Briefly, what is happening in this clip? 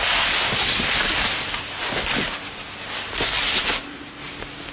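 Rustling and shuffling movement noises as a dancer in a kimono moves and bends: irregular bursts of hiss.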